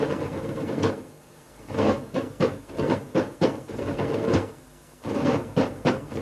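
A fist knocking rhythmically on a glazed window pane, about four to five quick knocks a second, in runs with short pauses about a second in and near the end.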